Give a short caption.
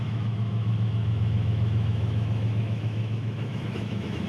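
Double-headed GE and Henschel diesel-electric locomotives passing close under power.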